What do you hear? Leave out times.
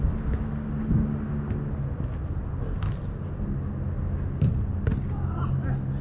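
A soccer ball being kicked again and again during a small-sided game, sharp strikes scattered through, with players' distant shouts and calls.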